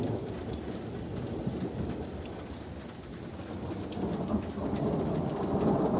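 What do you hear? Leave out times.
Heavy downpour hissing steadily, with repeated rolls of thunder rumbling low over it.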